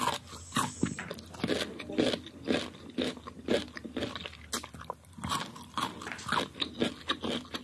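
Close-up chewing of marang fruit, a dense run of short, irregular mouth sounds.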